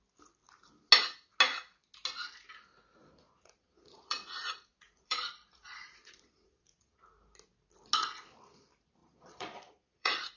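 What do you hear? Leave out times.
Metal spoon and table knife scraping and clinking against a plate in short, irregular strokes, gathering up the last scraps of food.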